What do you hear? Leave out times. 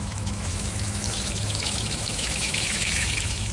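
Water sprinkling from a watering can's rose onto potting soil in planters, a steady patter that swells and fades a few times as the spray moves across the pots.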